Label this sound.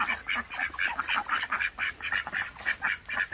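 duck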